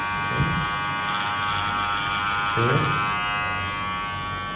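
Cordless electric hair clipper running with a steady buzz while cutting hair clipper-over-comb.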